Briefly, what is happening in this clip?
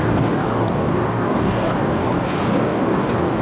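Harbour water ambience: choppy water slapping and wind on the microphone, steady throughout, with a faint low hum beneath and a few brief splashes.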